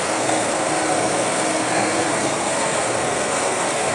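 Steady cabin noise inside a Boeing 747-400 taxiing, its four GE CF6-80C2B1F jet engines running at low taxi power.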